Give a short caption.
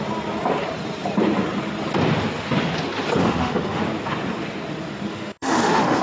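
Sany hydraulic excavator's diesel engine running under load while its bucket tips broken rock into a steel dump-truck bed, the rocks clattering and rumbling down in several long pours.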